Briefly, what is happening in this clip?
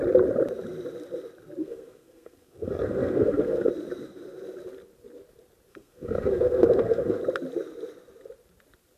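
Scuba diver breathing through a regulator underwater.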